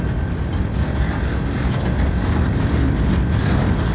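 Freight train of loaded flatcars rolling past: a steady low rumble of wheels on the rails, with a few faint clanks.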